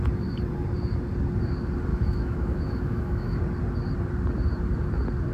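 An insect chirping in a steady rhythm, short high chirps about one and a half times a second, over a low rumbling background and a faint steady hum.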